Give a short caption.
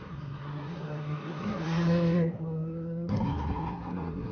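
Rally cars being thrown through a tight chicane, engines revving hard and dropping back as they go through the gears, with tyres skidding and squealing.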